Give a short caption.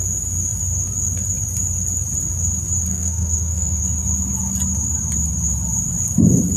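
A steady, high-pitched chorus of crickets trilling without a break at night, over a low background rumble.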